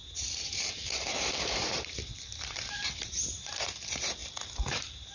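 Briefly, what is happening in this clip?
Dry leaf litter and soil crackling and scraping as hands dig termite mushrooms (Termitomyces) out of the forest floor and pull them up.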